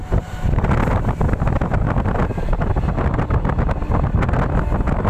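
Train running at speed, heard from a window seat: a steady rumble of the wheels on the track, with wind buffeting the microphone.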